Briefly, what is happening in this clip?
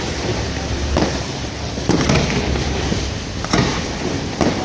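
Aerial firework shells bursting in the sky.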